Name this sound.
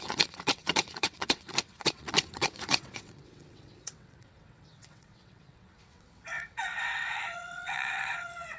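rooster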